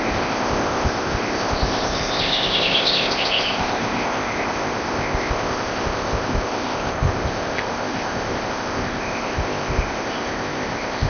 Forest atmosphere with birds in the background
This sound recording i made during a little walk in the forest
ambiance, ambient, Forest